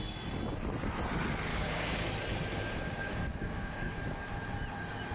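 Steady rush of wind and road noise from riding in a moving electric rickshaw (toto), heaviest in the low rumble, with a faint steady high whine from about three seconds in.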